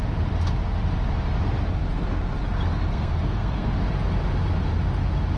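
Semi truck's diesel engine and road noise heard inside the cab while driving: a steady low drone.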